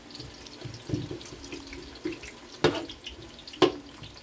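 Sliced onions sizzling in hot oil in a large aluminium pot as a metal spoon stirs them, with two sharp clicks of the spoon against the pot about three and four seconds in.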